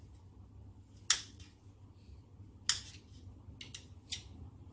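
A knife and spoon clicking against a plate as pineapple chunks are cut into smaller pieces: four or so sharp, spaced clicks over a faint low hum.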